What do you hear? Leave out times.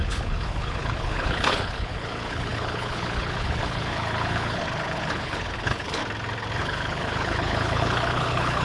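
Kubota compact tractor's diesel engine running as the tractor drives, with a few sharp knocks along the way.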